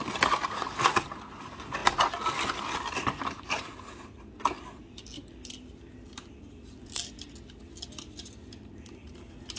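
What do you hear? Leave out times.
Hands working a plastic toy out of its cardboard box insert: rustling, scraping and many small clicks and knocks of cardboard and plastic.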